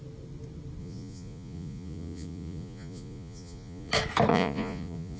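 Small scissors cutting a planner sticker strip, with sticker paper handled. Faint ticks give way to a brief cluster of sharper clicks and rustles about four seconds in.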